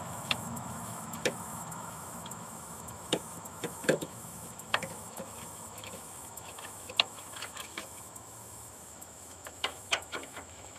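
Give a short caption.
Socket ratchet wrench clicking as it turns an intercooler mounting bolt.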